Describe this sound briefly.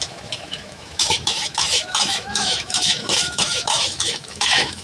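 A spoon scraping and clinking against a pot in quick, irregular strokes, stirring egg into cooked izote flowers.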